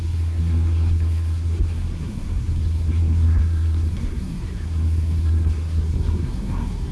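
Motorboat engine running steadily close by, a low hum with a few dull knocks.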